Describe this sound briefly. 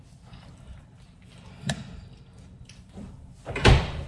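Kitchen handling sounds.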